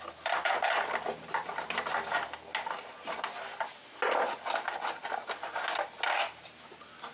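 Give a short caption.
Metal parts and hand tools clinking and scraping while a Stihl TS400 cutoff saw is being reassembled by hand, in irregular bursts of clatter with short pauses between them.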